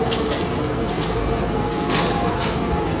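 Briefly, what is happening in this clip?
Industrial plastic shredder line running: a steady machine drone with a faint hum, broken by a few sharp cracks and clacks.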